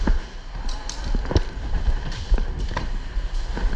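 Airsoft guns firing: scattered single sharp pops and BB hits in the first few seconds, then a quick string of about half a dozen shots near the end.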